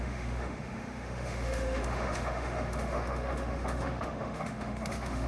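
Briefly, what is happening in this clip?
Sumitomo SH130 hydraulic excavator moving on its tracks and swinging: its diesel engine runs steadily under load, with scattered sharp metallic clanks and rattles. The low engine drone dips briefly a few times.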